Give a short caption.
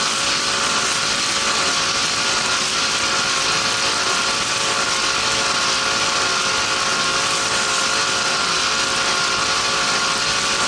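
Race power boat's engine running hard at a steady, unchanging pitch, heard from on board over an even hiss of wind and water rushing past.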